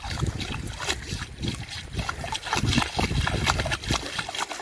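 Light water sloshing and small splashes in a small weed-choked pool as a fishing rod tip is worked in the water, with an irregular crackling rustle of dry weeds throughout.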